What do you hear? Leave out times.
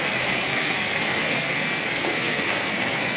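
Steady, loud machinery noise around a large stator coil winding machine at work, an even rush with a constant high hiss.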